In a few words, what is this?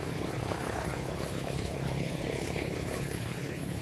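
vehicle engine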